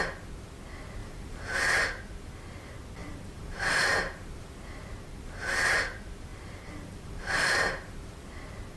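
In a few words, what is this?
exhale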